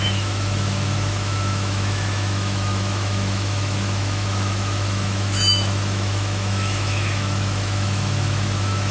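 Steady low electrical hum under a constant hiss, with faint dialogue now and then from the dubbed drama playing over the room's speakers. A single short click about five and a half seconds in.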